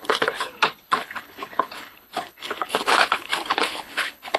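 Dry broom grass rustling and crackling as a bundled grass broom is forced down into its tubular handle, in irregular bursts that are loudest about three seconds in.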